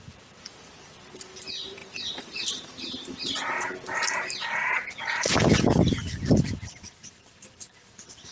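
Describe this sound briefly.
Birds calling around a feeding spot where crows are gathering.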